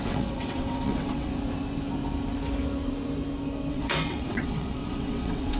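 Shop ambience with a steady low hum and faint handling ticks. About three and a half seconds in comes one sharp ringing clink as packaged items are handled on metal display peg hooks.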